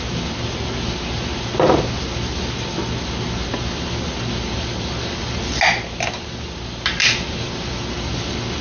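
A jar of Alfredo sauce knocking against a pot as it is emptied: one dull knock about one and a half seconds in, then two sharper clinks a second and a half apart near the end, over a steady low hum.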